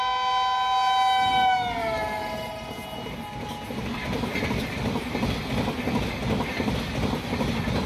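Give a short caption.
Indian Railways WAP-7 electric locomotive sounding a long multi-tone horn that bends down in pitch as it passes at speed.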